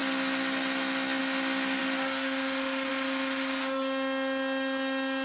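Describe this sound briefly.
A 4-axis CNC aluminum-profile machining centre's 9 kW spindle runs with a steady whine as it drills and mills slots in a 5 mm aluminum extrusion. It gets louder while the cutter is in the metal.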